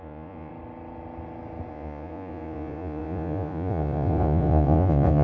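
Turbocharged BMW E46 coupe's straight-six engine approaching, its note growing steadily louder as the car draws close and easing lower as it slows. A few sharp cracks come near the end.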